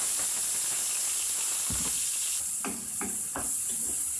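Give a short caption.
Chopped onions and whole spices sizzling hard in hot oil in a non-stick frying pan, with a wooden spatula scraping and knocking against the pan as they are stirred. The loud sizzle cuts in and out a few times.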